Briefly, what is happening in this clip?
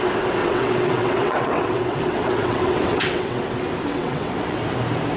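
Hamilton metal lathe running under power, its gearing giving a steady whine with several held tones while the tool turns down steel bar stock.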